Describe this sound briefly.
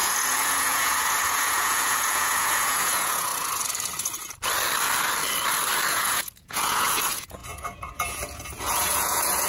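Cordless drill spinning an abrasive attachment against the rusty steel shovel blade, a steady scratchy hiss as the rust is scoured off.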